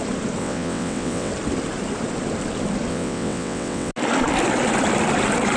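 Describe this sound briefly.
Rushing water of a stream, a steady even noise.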